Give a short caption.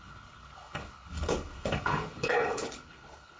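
A series of sudden knocks and bangs in two clusters.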